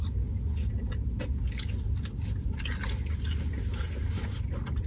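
Close chewing of thin shoestring French fries dipped in sauce: soft irregular crunches and small mouth clicks over a low steady hum.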